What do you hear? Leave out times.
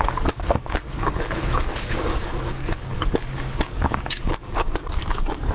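Close-miked chewing and mouth sounds of a person eating sesame passion fruit yogurt, with many small clicks and crackles, and a ladle scraping and knocking in a glass bowl as it scoops more.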